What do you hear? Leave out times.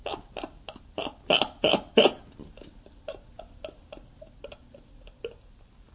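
Guinea pig chewing close to the microphone.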